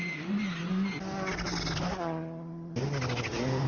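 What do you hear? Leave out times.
Škoda Fabia R5 rally cars at full throttle on gravel, their turbocharged four-cylinder engines revving up and down through quick gear changes as they pass.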